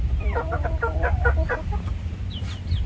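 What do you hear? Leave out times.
Chickens clucking.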